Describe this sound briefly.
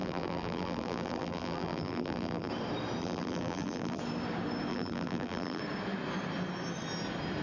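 London Underground Northern Line 1995 Stock train running into the platform and slowing to a stop, a loud steady rush of wheels and running gear.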